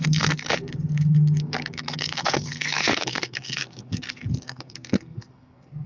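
A foil trading-card pack and the hockey cards in it being handled: crinkling, rustling and clicking for about five seconds, then a few faint clicks.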